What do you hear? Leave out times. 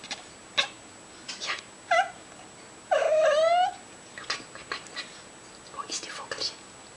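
A domestic cat vocalizing at a bird it has spotted outside: short clicky sounds, a brief chirp.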